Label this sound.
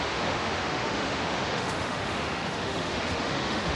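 stream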